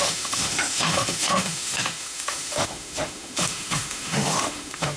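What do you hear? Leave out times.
Chopped cabbage stir-frying in a stainless steel frying pan: a loud sizzle with a wooden spatula stirring and scraping the pan.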